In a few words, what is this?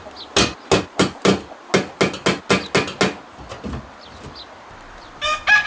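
rooster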